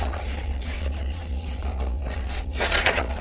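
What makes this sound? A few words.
book page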